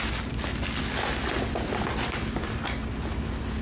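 Paper rustling and crinkling as a greeting card is handled and opened beside a gift bag of tissue paper, with a few sharp crinkles between about one and three seconds in.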